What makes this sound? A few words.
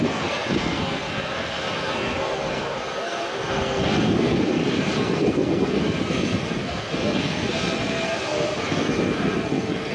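jet airliner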